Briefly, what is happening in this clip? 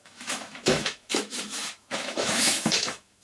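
A plastic bag rustling and crinkling in a run of short handling bursts as a stage box is pulled out of it.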